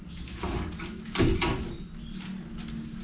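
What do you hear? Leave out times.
Woven rattan basket backpack being handled and turned over by hand: scattered creaks, rustles and knocks of the rattan weave and braided rattan straps.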